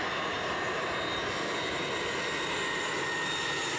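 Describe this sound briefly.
Four-engine Airbus A340 jet airliner on low final approach.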